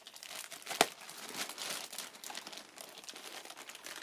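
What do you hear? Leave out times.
Clear plastic wrap crinkling and rustling as it is pulled off a laptop.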